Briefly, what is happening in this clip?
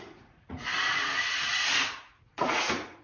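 A wide steel drywall knife scraping across drywall as it spreads and feathers a thin final coat of joint compound, about six strokes.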